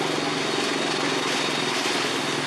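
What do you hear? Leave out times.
A steady low engine drone under a constant outdoor background hiss.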